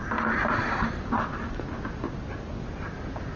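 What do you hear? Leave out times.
Hands handling the plastic diffuser cover of an LED ceiling lamp.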